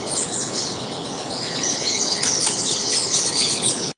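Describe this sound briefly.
Small songbirds chirping and twittering in quick, high-pitched bursts throughout, over a steady outdoor background hiss.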